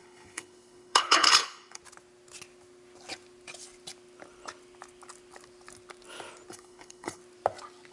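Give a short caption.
Wooden stir stick scraping and knocking inside a metal can of body filler as it is stirred, with many small clicks.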